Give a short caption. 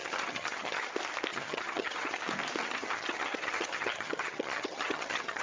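A hall full of schoolchildren applauding: steady, dense clapping from a large audience.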